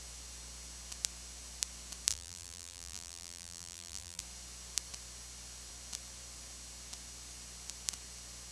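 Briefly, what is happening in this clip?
No game sound: a steady low hum and high hiss of an otherwise empty audio track.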